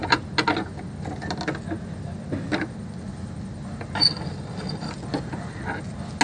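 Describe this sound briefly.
Steel rebar clinking and knocking against the steel pins of a hand bending jig and the bending bar as it is bent by hand into square stirrups. Irregular sharp metallic clicks come in clusters.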